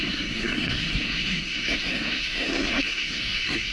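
Steady, even high-pitched chorus of night insects, with a faint click from handling the line just under a second in.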